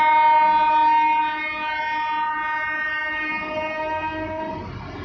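Air horn of a railway track maintenance machine sounding one long, steady blast. It drops in level about a second in and stops near the end.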